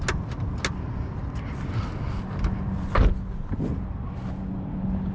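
Light clicks and knocks around a parked car, with one heavier dull thump a little past halfway and a faint steady hum behind.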